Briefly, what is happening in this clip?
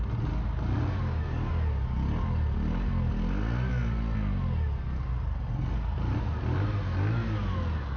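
Bajaj CT 110X's single-cylinder four-stroke engine running, blipped up and back down several times, each rev rising and falling in pitch.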